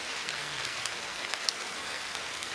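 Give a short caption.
Steady rain falling on wet, water-covered paving, an even hiss.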